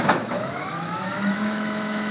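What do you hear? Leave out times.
Small rear-loader garbage truck's engine running, its speed rising and falling as the hydraulic packer works.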